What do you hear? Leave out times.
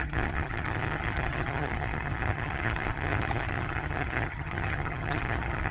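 Steady loud rumble and rattle of a mountain bike rolling fast down a dirt and gravel trail, as heard from a GoPro mounted on the front fork: tyre noise on loose stones, with clattering vibration through the fork and many small clicks of gravel.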